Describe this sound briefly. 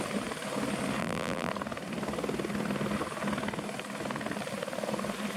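Airbus AS350B3 AStar helicopter running: turbine whine and rotor noise over a steady low hum.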